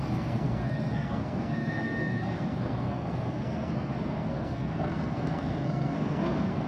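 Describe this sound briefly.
Steady drone of several late model stock car V8 engines circling an asphalt oval, heard together from the grandstand.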